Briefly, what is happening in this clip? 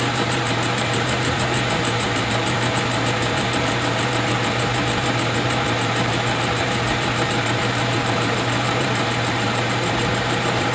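Metal lathe running steadily as its tool faces a square metal plate turning in the chuck, an interrupted cut across the plate's corners. A steady motor hum under an even hiss with a fast, regular pulsing.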